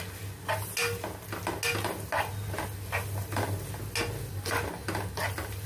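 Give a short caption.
A spoon stirring chopped tomatoes and onions as they fry in a pan: irregular scrapes and knocks of the spoon against the pan over a soft sizzle.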